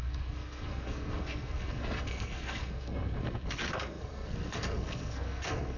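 Steady low rumble of the lobster boat's engine, with wind noise on the microphone. A few sharp knocks and rattles come about three and a half, four and a half and five and a half seconds in as a mesh lobster pot is handled on deck.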